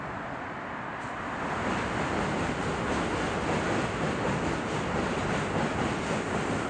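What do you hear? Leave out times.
Train running on the rails.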